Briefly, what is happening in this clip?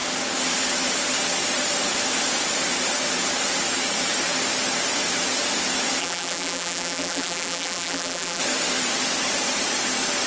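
CNC milling machine cutting tough-pitch copper with a 3 mm carbide end mill at 5,300 rpm in a long-flute roughing pass: a steady hiss with a faint low hum under it, unchanging throughout.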